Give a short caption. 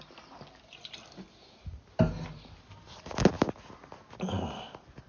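Handling noise from a phone camera being moved about.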